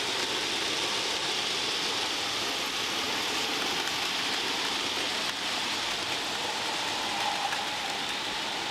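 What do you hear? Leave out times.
Steady whirring and rolling noise of model trains running on a large model railway layout, with no single event standing out.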